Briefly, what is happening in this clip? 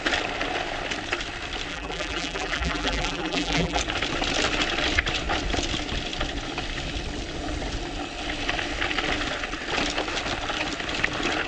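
Mountain bike riding fast downhill on a loose dirt trail: a steady rush of tyre and wind noise, with frequent clicks and knocks as the bike rattles over stones and bumps.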